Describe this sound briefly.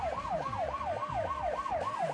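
Police siren on a fast yelp.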